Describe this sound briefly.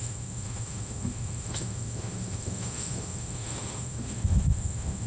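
Insects droning steadily on one high pitch over a low rumble, with a few brief knocks and clicks.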